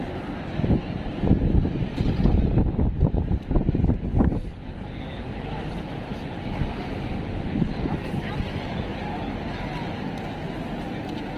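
Crowd of pedestrians talking and walking all around, a steady street hubbub of many voices. From about half a second in to about four and a half seconds in, loud low rumbling gusts rise over it, then the hubbub settles back to an even level.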